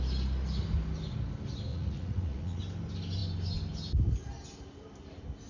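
Birds chirping in short repeated calls over a low steady hum that drops away about four and a half seconds in, with a single sharp thump shortly before.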